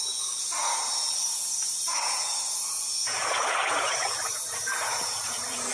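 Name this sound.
water splashing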